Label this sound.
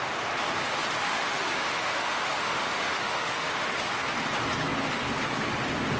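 rain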